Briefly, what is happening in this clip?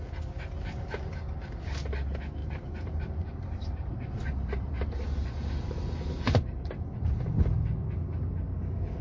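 A dog panting in a moving car, over the steady low rumble of road and engine noise in the cabin.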